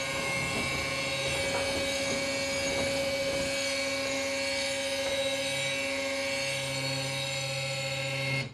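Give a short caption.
Bolt stick blender running on its high setting in a bucket of cold-process soap batter, blending the oils and lye toward trace: a steady motor whine whose lower hum shifts as the head is moved through the batter.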